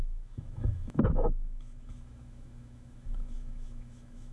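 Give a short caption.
Wooden stir stick knocking and scraping against the sides of a plastic jar while a two-part mold rubber is mixed by hand, a long run of irregular dull knocks.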